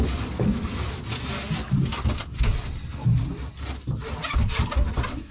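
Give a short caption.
Irregular knocks, bumps and rustles from a landing net and gear being handled at the stern of a small fishing boat.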